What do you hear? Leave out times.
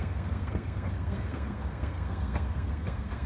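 Freight cars of a moving CSX train rolling past with a steady rumble and wheel clatter, fading slowly as the train draws away.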